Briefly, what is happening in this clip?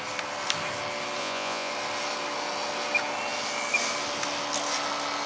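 Electric motor and propeller of a radio-controlled Top Flite Cessna 182 model airplane, giving a steady drone whose pitch wavers slowly as the plane flies.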